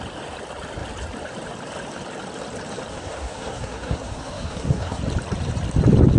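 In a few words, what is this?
stream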